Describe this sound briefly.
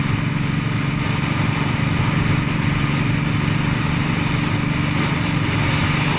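Cruiser motorcycle engine running steadily under way, over a steady hiss of air noise.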